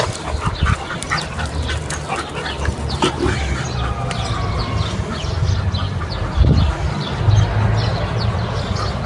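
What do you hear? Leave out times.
Dogs playing: a busy patter of clicks and scuffles.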